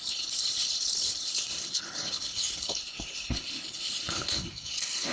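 Melted butter with spices sizzling faintly in a pressure-cooker pot, a thin hiss that fades a little after the first second or so. A handful of light clicks and knocks of kitchen utensils sound through the middle.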